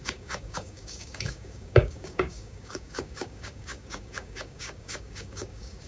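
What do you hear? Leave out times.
Foam ink blending tool dabbed over and over against paper edges.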